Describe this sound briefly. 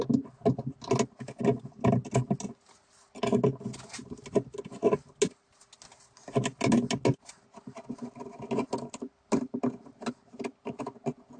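Steel jaw plates and hand tools clinking, knocking and scraping against a cast-iron Woden M130 bench vice as the jaws are worked on, in uneven clusters with a faint metallic ring.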